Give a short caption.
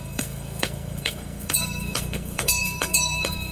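Heavy kitchen knife chopping raw mutton into mince on a wooden log block, repeated sharp strikes in a quick, even rhythm.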